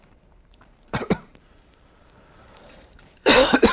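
A man coughing: a short double cough about a second in, then a louder burst of several coughs near the end.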